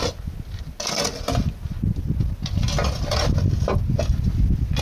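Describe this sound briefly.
Small shovel digging and scraping into dry, stony earth, with soil and pebbles tipped into a metal basin.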